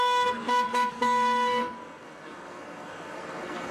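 Car horn honking: a long blast, two quick short toots, then another longer blast, all on one steady pitch, stopping about two seconds in.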